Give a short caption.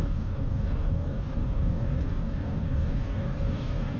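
A vehicle driving along a paved road.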